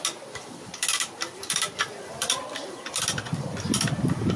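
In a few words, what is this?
hand tools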